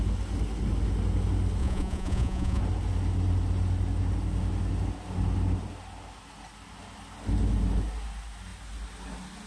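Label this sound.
thresher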